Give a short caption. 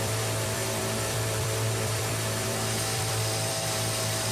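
Walinga Agri-Vac grain vacuum running at full capacity, a steady machine drone of its diesel engine and blower with several steady tones.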